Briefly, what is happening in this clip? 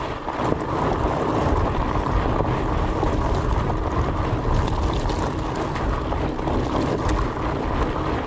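Riding noise from a Fatback Rhino FLT fat bike on rocky desert singletrack: its 4.8-inch tyres crunching and rattling over gravel, with wind rushing over the microphone.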